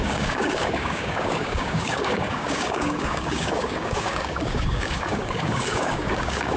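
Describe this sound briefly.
Shallow seawater sloshing and splashing in uneven, irregular strokes around legs wading through it, with wind rushing on the microphone.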